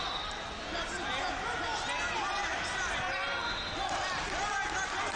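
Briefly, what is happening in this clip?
Wrestling-hall din of voices and shouting coaches, with several short shrill whistle blasts from referees.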